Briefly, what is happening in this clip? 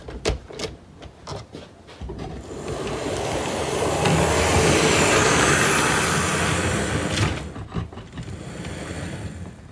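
HO scale model trains running on the layout.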